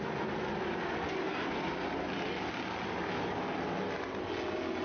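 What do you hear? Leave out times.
Engines of demolition race cars running around a short oval track, heard from the grandstand as a steady, dense din.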